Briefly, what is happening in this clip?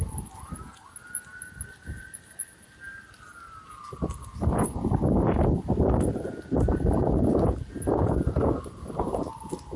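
A distant emergency vehicle siren wailing.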